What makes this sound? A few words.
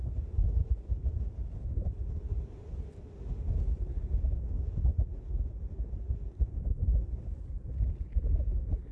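wind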